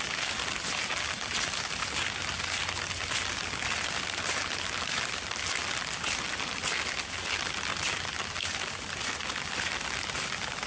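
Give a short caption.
Heavy rain falling steadily, with many sharp drops ticking close by.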